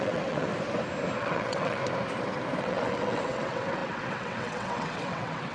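Steady outdoor background noise with a faint hum and a few light ticks; the throw makes no distinct sound.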